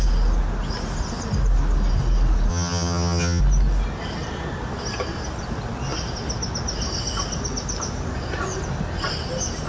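Outdoor ambience of high-pitched chirps and rapid trills from wild birds or insects, repeating on and off. A low rumbling on the microphone runs through roughly the first four seconds.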